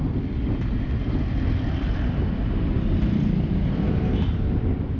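Steady wind rush and low rumble on the microphone of a bicycle's handlebar camera while riding, with motor traffic passing close by.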